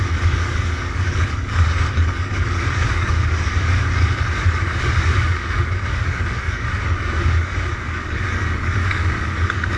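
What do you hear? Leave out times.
Motorcycle riding at cruising speed: a steady low engine rumble under heavy wind rush on the bike-mounted camera's microphone.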